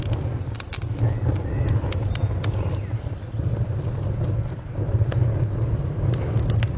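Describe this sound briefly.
Wood logs burning in an open fireplace, crackling with frequent, irregular sharp pops and snaps over a steady low rumble.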